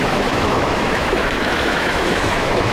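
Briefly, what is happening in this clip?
Small waves washing and foaming over the jetty's rocks at the waterline, a steady rushing of surf.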